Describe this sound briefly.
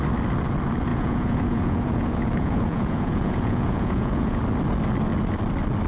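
Kawasaki Ninja H2's supercharged inline-four running at highway speed under a heavy rush of wind on the microphone.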